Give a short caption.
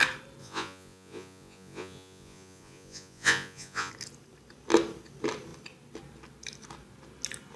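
Eagle brand slate pencils being bitten and chewed.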